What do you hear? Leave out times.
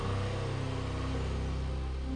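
Mitsubishi Outlander Sport's engine running at raised revs under load as the small SUV pushes through deep, rutted snow, its pitch wavering up and down.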